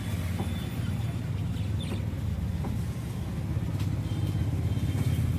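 Steady low rumble of street traffic, with a few faint high chirps from caged budgerigars.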